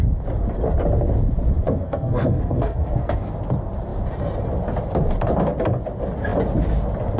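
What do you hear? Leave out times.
A metal-framed hose reel and blue hose being handled and unwound, giving repeated clattering clicks and knocks over a steady low rumble.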